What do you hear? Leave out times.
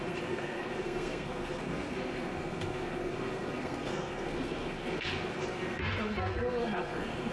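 Steady hiss and hum of food cooking on an electric stovetop.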